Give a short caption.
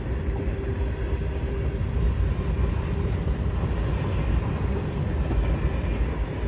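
Freight train passing over a street grade crossing.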